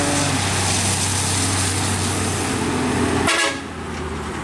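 Intercity bus's diesel engine running as the bus climbs the ramp road past close by, with a short horn toot near the start.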